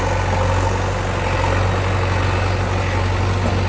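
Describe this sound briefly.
JCB 3DX backhoe loader's diesel engine working as the machine scoops and carries soil in its front bucket, the engine note stepping up and down several times with throttle and hydraulic load.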